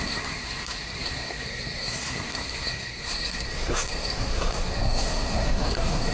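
Crickets chirping at night in evenly spaced short chirps, with a few sharp clicks. A low noise grows louder from about three and a half seconds in.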